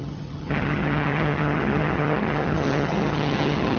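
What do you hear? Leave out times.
A continuous battle din of explosions and gunfire.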